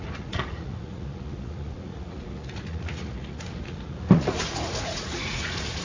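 Kitchen tap running for about two seconds, starting with a knock a little over three and a half seconds in, after a few faint clicks over a low steady hum.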